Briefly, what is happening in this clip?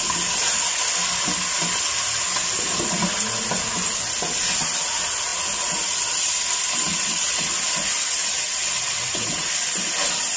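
Chicken pieces frying in oil in a pot, a steady sizzle, with a wooden utensil stirring and knocking against the pot.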